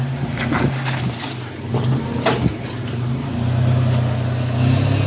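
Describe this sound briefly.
Toyota 4Runner's engine running at low throttle as it crawls over boulders.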